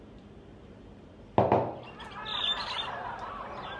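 A thick smoothie is slurped through a straw. After a quiet first second and a half there is a sudden start, then a run of wavering, squeaky gurgling slurps.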